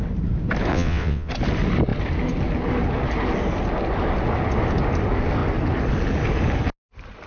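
Wind buffeting a body-mounted action camera's microphone, with tyre rumble from a mountain bike rolling fast over a sealed pump track. The sound cuts out abruptly about seven seconds in and comes back much quieter.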